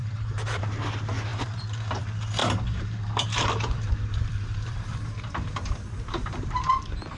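Footsteps on a yacht's teak-slatted boarding gangway, irregular knocks as someone walks across it onto the stern, over a steady low hum.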